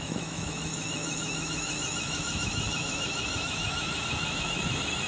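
Class 350 electric multiple unit pulling away from the platform: a steady electric whine from its traction equipment over a low rumble of wheels on rail, growing gradually louder as it gathers speed.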